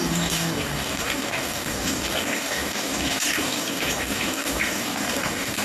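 Eggs frying in hot oil in a pan: a steady sizzle with scattered sharp crackles and pops, the loudest a little past halfway through and again near the end.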